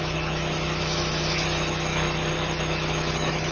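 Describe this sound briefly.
Powered sheep-shearing machines running steadily as the shearers cut through fleece: a constant motor hum with several steady tones over a dense buzz.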